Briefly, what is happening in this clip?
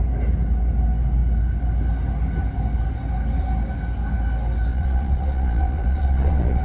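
Running sound heard inside a JR East E217 series Green car, a double-deck car: a steady low rumble of the wheels on the rails, with a steady hum held above it.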